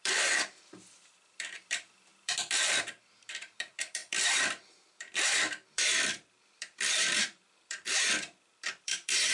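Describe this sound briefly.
A hand saw's teeth being sharpened with a file.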